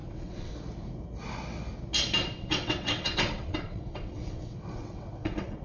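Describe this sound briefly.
Metal clinks and clicks of lug nuts and a socket wrench as a car's wheel nuts are put back on by hand.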